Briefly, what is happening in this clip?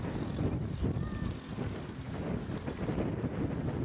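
Wind buffeting the microphone on a small kayak-catamaran under way, a steady rumbling rush of noise.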